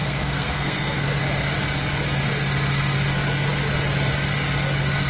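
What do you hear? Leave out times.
A steady, even, low motor hum, with a few faint light knocks.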